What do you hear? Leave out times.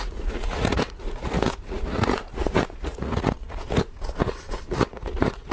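Hard white ice being bitten and chewed close to the microphone.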